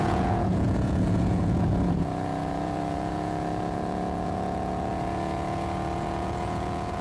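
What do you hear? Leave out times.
Motorcycle engine running at a steady cruising speed, broken by a few abrupt cuts.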